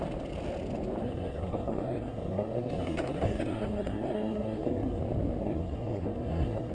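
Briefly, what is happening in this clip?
Fat bike riding through snow: a steady low rolling noise from the wide tyres, with a few faint clicks.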